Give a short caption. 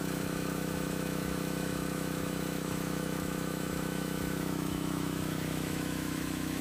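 Extreme ET4000 gasoline inverter generator's conventional engine running steadily under no change in speed, heard very close up. It is loud, about 94 dB at the front panel and 99 dB by the muffler.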